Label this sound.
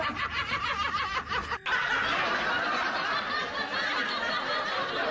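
laughter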